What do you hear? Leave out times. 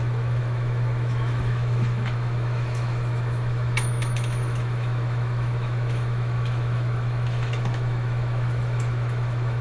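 Small metal parts clinking and scraping in short bursts as tank-to-bowl bolts, washers and nuts are fitted and tightened under a toilet tank.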